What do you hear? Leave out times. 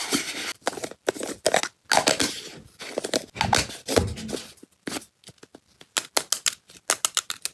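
Long fingernails tapping and scratching on small cosmetic jars and lids (a cut-glass lid, a clear jar, a glossy red round jar), making rapid runs of light clicks with short pauses.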